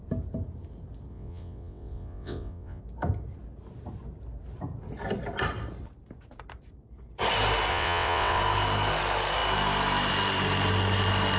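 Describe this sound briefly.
Cordless one-handed reciprocating saw cutting through a thick ipe beam clamped in a bench vise.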